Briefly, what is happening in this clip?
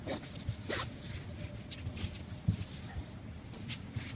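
Irregular rustling and scratching of tent fabric being handled while a small bivouac tent is pitched.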